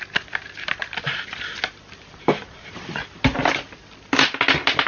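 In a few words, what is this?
handling noise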